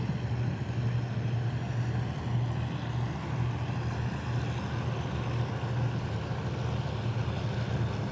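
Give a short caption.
Passenger train hauled by GE diesel-electric locomotives running along the track and drawing away.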